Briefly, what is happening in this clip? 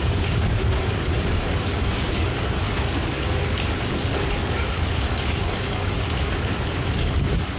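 Heavy rain pouring steadily, with scattered sharp drop ticks.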